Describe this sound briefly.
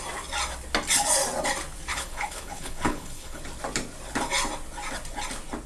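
A metal ladle stirring and scraping thick salted egg yolk sauce around a non-stick frying pan in quick, irregular strokes, with the sauce sizzling softly on the heat.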